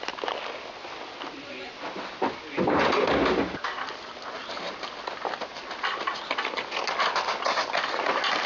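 Crunching on a gravel path: irregular clicks that grow louder and denser over the last few seconds. About three seconds in there is a short, loud, low rumbling burst.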